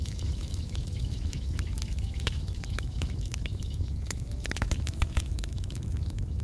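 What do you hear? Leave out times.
Wood fire crackling in a small clay stove under a wok while potato fries are frying, with a metal spoon scraping and knocking in the pan.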